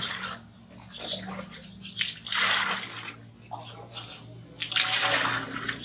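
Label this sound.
pouring water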